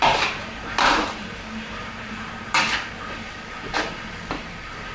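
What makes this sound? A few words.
wok spatula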